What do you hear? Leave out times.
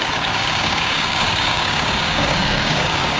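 Harbor Freight cordless battery chainsaw cutting into a boat's transom.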